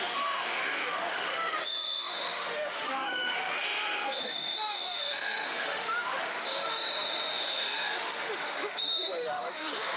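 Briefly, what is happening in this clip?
Many overlapping voices talking and shouting in a large, echoing gymnasium, with no single voice standing out.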